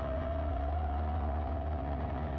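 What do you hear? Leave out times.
Junior Slingshot dirt car's engine running hard on track.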